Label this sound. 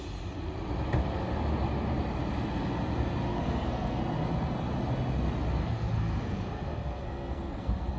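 garbage truck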